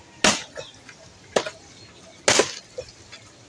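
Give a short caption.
Machete chopping sticks of firewood.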